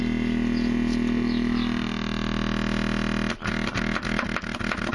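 Crescendo mid-bass speaker, its cone already stabbed and cut, driven hard with a 40 Hz test tone clipped at full amplitude: a loud, steady distorted buzz. About three and a half seconds in it breaks up into rapid stuttering crackles, then cuts off.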